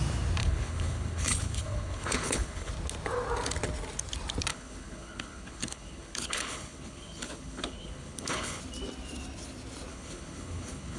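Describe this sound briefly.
A screwdriver working screws loose on a mud-caked RC car assembly: scattered small clicks and scrapes of the metal tip against the screws and plastic parts.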